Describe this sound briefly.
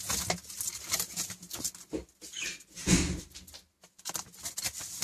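Bearded dragons' claws scratching and scrabbling over a newspaper lining, with the paper rustling. There are several sharp clicks.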